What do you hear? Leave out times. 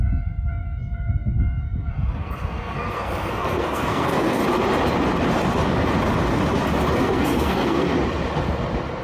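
Japanese level-crossing warning bell ringing steadily over an irregular low rumble.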